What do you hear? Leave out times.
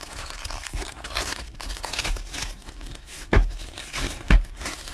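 Clear plastic wrapping crinkling and rustling as a coil of thick rubber-jacketed welding cable is pulled out of it.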